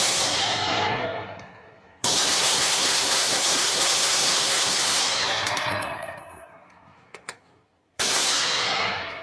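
Glock 17 9 mm pistol shots in an indoor shooting range, each a sharp crack followed by a long echoing decay: one near the start, another about two seconds later, and a third after a pause of about six seconds.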